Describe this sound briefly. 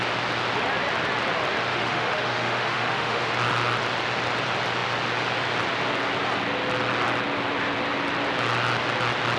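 CB radio receiver putting out loud, steady static hiss with a low hum underneath, the noise of a band open to long-distance skip while a signal holds the meter up.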